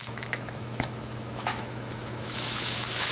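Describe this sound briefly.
Fingertips brushing and handling a bouquet of carnations and statice, a faint crinkly rustling of petals in three short stretches.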